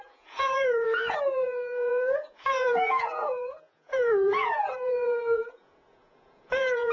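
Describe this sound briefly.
West Highland white terrier howling.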